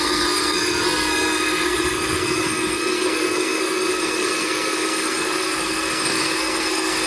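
Milwaukee M12 cordless drill running steadily at speed with a step drill bit boring through a plastic light fitting's base, the motor's whine dipping briefly in pitch near the end.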